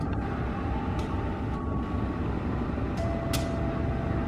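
Diesel-electric locomotive and its passenger train rolling slowly past: a steady low engine and wheel rumble, with a few sharp clicks.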